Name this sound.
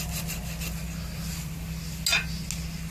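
knife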